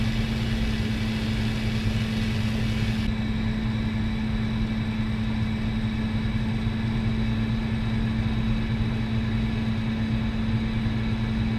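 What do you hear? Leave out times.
Steady low motor hum under the even hiss of a glassworking bench torch.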